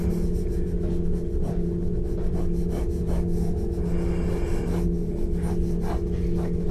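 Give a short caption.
Graphite pencil scratching on paper in many quick, repeated strokes, over a steady low hum.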